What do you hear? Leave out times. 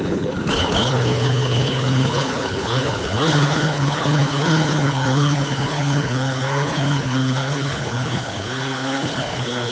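Gasoline chainsaw running under load while cutting into a huge log. Its engine note repeatedly sags and recovers as the chain bites into the wood.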